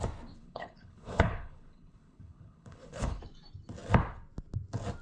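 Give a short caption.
Kitchen knife chopping unpeeled ginger on a wooden cutting board.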